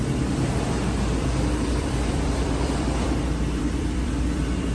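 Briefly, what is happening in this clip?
Automatic bedsheet hemming sewing machine running: a steady mechanical drone, a low hum under an even hiss, unchanging throughout.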